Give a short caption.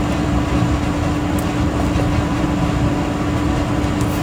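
Steady room tone.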